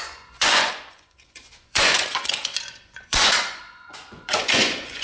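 Sledgehammer blows smashing the plastic housing of a coffee maker on a concrete floor. Four hard strikes about a second and a half apart, each followed by a brief clatter of breaking, scattering pieces.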